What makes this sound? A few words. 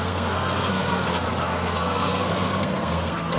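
heavy machinery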